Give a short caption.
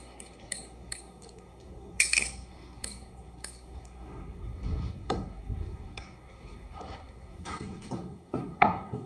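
Cutlery clinking and scraping against a plate in irregular light clicks.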